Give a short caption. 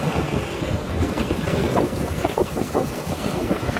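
Running noise of a moving vehicle with wind buffeting the microphone in irregular gusts.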